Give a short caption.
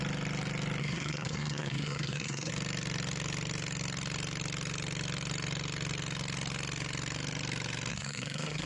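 Small garden tractor's engine running steadily while the tractor pushes snow with a front plow blade.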